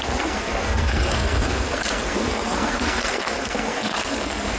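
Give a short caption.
Shallow river water running over and between granite stones, a steady rush with scattered small splashes and clicks.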